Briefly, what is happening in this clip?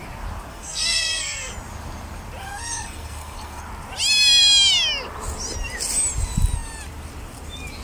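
Young kittens mewing.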